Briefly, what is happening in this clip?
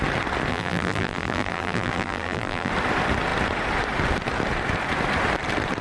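Swift, churning floodwater rushing past in a steady, unbroken torrent.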